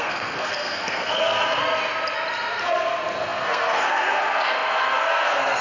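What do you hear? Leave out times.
Live game sound of a futsal match in an echoing sports hall: crowd and player voices throughout, with the occasional thud of the ball being kicked on the hard court.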